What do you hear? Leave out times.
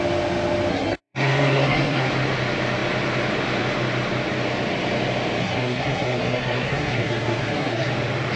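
Engine of the Honda-swapped Polaris RZR side-by-side, heard from on board while it drives a dirt trail.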